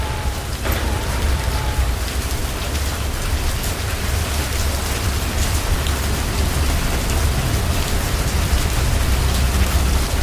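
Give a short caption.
Steady rain falling, with many scattered louder drops ticking and a low rumble underneath.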